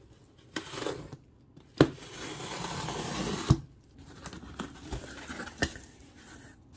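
A small knife slicing along the packing tape on a cardboard box: a short scrape, then a longer scraping rasp, with sharp knocks in between. Near the end, the cardboard flaps are handled and foam packing peanuts rustle.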